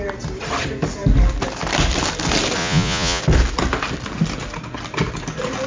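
Hands opening a sealed trading-card hobby box: cardboard and plastic wrapping crinkling and rustling, with a sharp click at the start and a few louder knocks and rustles as the box is handled and its foil packs are exposed.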